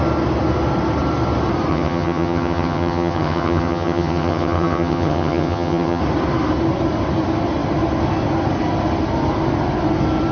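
Warzee bale shredder running steadily, its spiral rotor chopping a bale and blowing the shredded hay out of its chute, over the engine of the machine carrying it. A steady, unbroken rush of machinery with a low hum.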